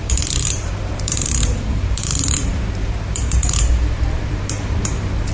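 Unidirectional (anti-reverse) ratcheting bezel of a Casio Duro MDV-10D dive watch being turned by hand: faint, quick clicking in four short runs about a second apart, then two single clicks.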